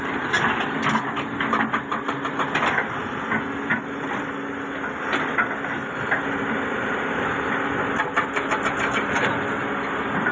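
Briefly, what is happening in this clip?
Doosan crawler excavator's diesel engine running steadily under hydraulic load, with frequent crunching and scraping as the bucket rakes dry soil and stones along the trench floor.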